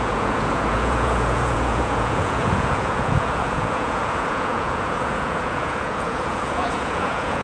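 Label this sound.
traffic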